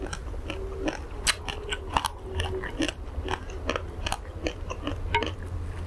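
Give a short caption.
Close-miked chewing of uncooked basmati rice.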